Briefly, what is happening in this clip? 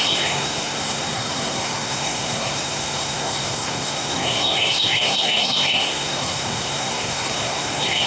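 Steady rushing of a stream spilling over small travertine cascades.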